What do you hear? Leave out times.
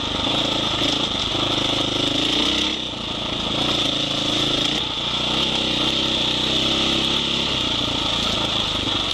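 Husqvarna 501 Enduro's single-cylinder four-stroke engine under way on a trail ride, its pitch rising and falling again and again as the throttle is worked and gears change. A steady high hiss sits over the engine.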